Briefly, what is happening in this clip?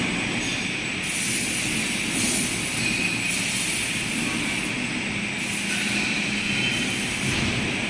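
Steady machine-shop machinery running: a continuous low hum with a high whine above it.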